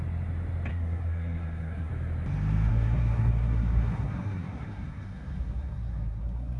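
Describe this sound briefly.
Jeep Wrangler's engine driving slowly off-road under load.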